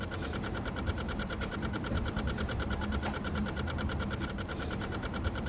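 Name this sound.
engine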